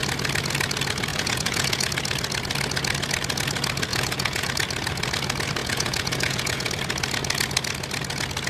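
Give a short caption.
Focke-Wulf Fw 190 A-8's radial piston engine idling steadily on the ground after start-up, with a low, even drone.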